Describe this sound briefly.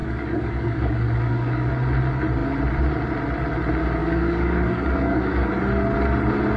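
BMW M2's turbocharged straight-six heard from inside the cabin.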